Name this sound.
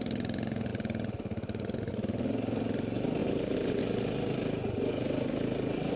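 dirt bike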